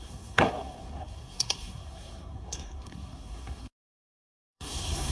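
A BMX bike coming down on the bench or pavement with one loud thud under half a second in, followed by a few sharp metallic clicks from the bike. The sound then drops out completely for about a second and comes back as steady outdoor background noise.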